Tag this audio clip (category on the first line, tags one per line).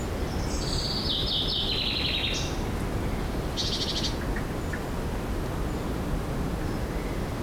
Soundscapes > Nature
Birds
Field-Recording
Forest
Nature